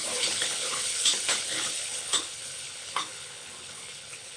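Chopped onions sizzling in hot oil in an aluminium pressure cooker while a metal spatula stirs them, clicking and scraping against the pot several times. The sizzling gradually dies down.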